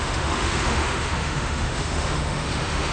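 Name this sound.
waves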